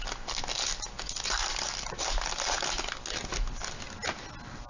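Foil wrapper of a Panini Chronicles baseball card pack being torn open and crinkled by hand, in irregular crackling rustles that thin out near the end.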